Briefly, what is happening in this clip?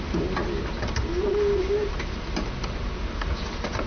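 Small plastic clicks and rattles as the fuel line's quick connector is pushed onto a Honda Click 150's fuel pump and its slide lock worked.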